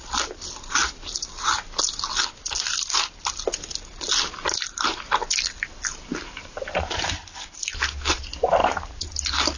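Close-miked biting and chewing of crispy fried chicken: a steady run of sharp crunches as the fried coating breaks, with chewing between the bites.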